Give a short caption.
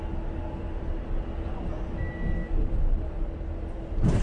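Articulated BRT bus running along its busway, heard from inside the cabin: steady engine and road rumble under a constant hum.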